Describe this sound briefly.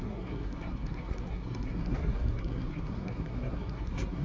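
Car cabin road and engine noise, a steady low rumble.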